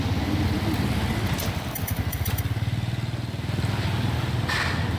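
Vehicles driving past close by on a street, their engines running with a steady low pulsing. A few sharp clicks come about two seconds in, and a brief hiss near the end.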